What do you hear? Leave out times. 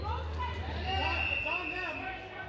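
Rubber dodgeballs being thrown and smacking off the wooden gym floor and walls again and again, amid players' shouts and chatter echoing in a large hall.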